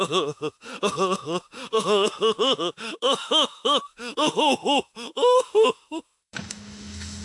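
A voice making a quick run of rising-and-falling laugh-like cries, about three a second, which cuts off suddenly near the end. A steady low boat hum then comes in.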